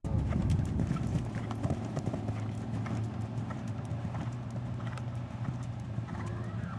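Hoofbeats of a grey show-jumping horse cantering on a dirt arena: a quick, uneven run of thuds and clicks, louder after a brief dropout about half a second in.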